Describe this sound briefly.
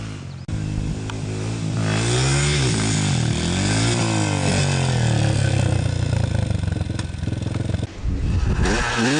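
Dirt bike engine revving up and down repeatedly as the throttle is worked, with the engine sound breaking off and changing abruptly a few times.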